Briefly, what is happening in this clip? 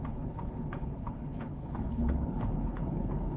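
Inside a Volvo truck's cab while reversing.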